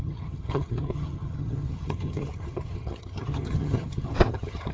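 Small boat being paddled and manoeuvred: irregular knocks of the paddle and gear against the hull, with rustling, and one sharp knock about four seconds in.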